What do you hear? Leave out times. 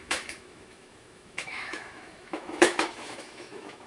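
Plastic packaging of an L.O.L. Surprise ball being handled and peeled open: scattered clicks of hard plastic and crinkling, tearing rustles of a plastic seal strip.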